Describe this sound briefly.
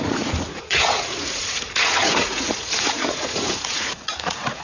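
A bare hand mixing ragi (finger millet) flour into water in a large aluminium pot: uneven wet swishing and squelching, with occasional short clicks.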